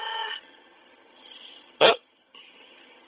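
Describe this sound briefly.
A baby's high-pitched squeals.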